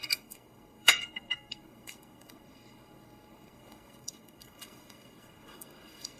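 Metal chopsticks clicking against a ceramic plate of side dishes several times, the sharpest click about a second in, then faint chewing with a few soft ticks.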